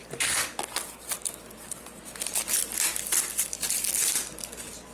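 A small cardboard trading-card box being opened by hand: a run of crinkling and rustling from the cardboard and packaging, with a sharper crackle right at the start.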